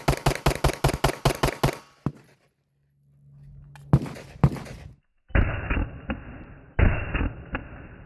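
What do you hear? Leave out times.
Archon Type B 9 mm semi-automatic pistol fired repeatedly.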